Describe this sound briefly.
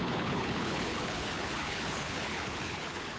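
Shinkansen bullet train passing at high speed.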